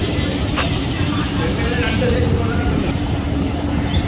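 Outdoor riverside ambience: distant voices over a steady low drone, with one sharp click just under a second in.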